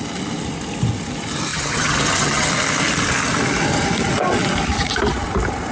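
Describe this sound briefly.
Salmon fillet sizzling in butter and Thai chili sauce in a frying pan on a propane camp stove.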